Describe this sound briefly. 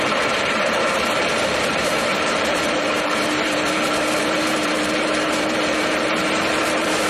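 Streamlined land-speed motorcycle running flat out, heard from inside its cockpit: a loud, steady rush of engine and wind noise with a steady engine tone that climbs slightly.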